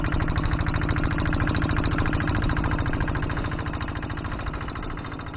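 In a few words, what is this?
boat engine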